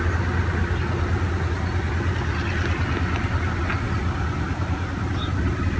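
A steady low engine rumble with no change in pitch or level.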